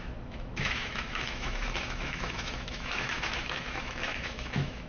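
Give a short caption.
A block of dry instant noodles being crushed and crumbled by hand, brittle crackling and snapping as the strands break and pieces drop onto newspaper.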